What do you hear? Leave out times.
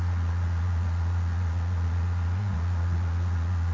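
A steady low hum with a few faint higher tones held over it, unchanging throughout.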